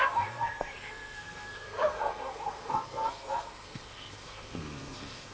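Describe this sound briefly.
A dog whining and barking.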